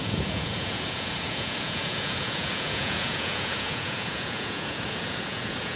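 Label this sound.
stream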